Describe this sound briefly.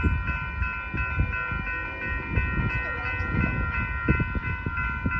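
Railroad grade-crossing warning bell ringing steadily, a chiming tone that does not change, while the crossing gates are down and a train approaches.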